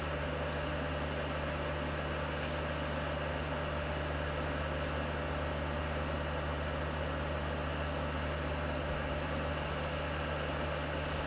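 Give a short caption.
A steady low hum with a faint higher tone over it, unchanging throughout.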